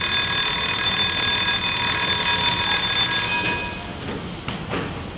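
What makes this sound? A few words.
school bell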